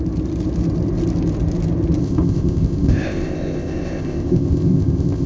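Steady engine and tyre rumble inside a moving car's cabin, with one short knock about three seconds in.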